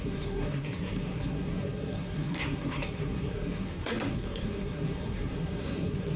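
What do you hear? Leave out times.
A few short clinks of metal spoons and a glass against ceramic plates and a glass tabletop during a meal.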